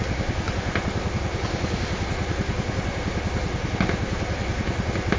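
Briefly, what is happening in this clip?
PYE 39HC valve shortwave receiver's loudspeaker putting out a low thumping and a higher buzz, with a faint steady high tone, while capacitor values in its tone circuit are tried for more bass.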